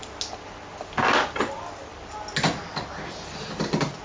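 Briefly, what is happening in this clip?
Small plastic Lego pieces clicking and clattering as they are handled and pulled apart on a tabletop: a handful of separate clicks.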